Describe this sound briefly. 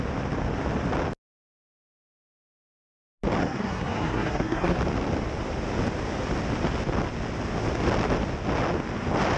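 Heavy wind buffeting on the microphone of a Jawa Jawa motorcycle being ridden flat out on a top-speed run.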